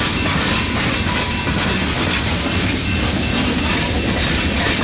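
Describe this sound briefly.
Freight train's open-top hopper cars rolling past at close range: a steady deep rumble with continuous clattering of steel wheels over the track, and a faint thin squeal that comes and goes.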